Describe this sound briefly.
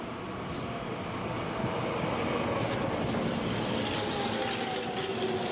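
Two Hankyu 8000-series electric trains. One rolls in and brakes, its traction-motor whine falling in pitch as it slows.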